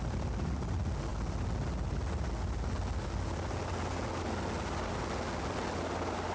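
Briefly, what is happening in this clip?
Robinson R22 helicopter heard from on board.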